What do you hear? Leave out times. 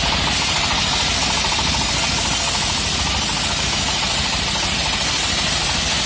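Homemade bandsaw mill running and sawing lengthwise through a teak log, a steady loud machine noise with a higher cutting sound from the blade in the wood.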